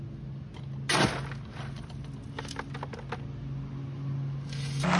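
A steel shovel scrapes into crushed gravel about a second in, followed by small stones clicking and clattering as they fall off the blade, over a steady low hum. Near the end a much louder, steady rush of gravel begins.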